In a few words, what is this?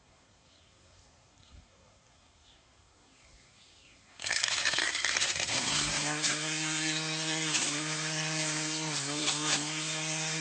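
string trimmer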